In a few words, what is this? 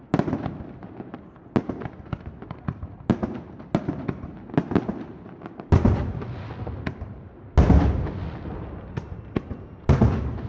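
fireworks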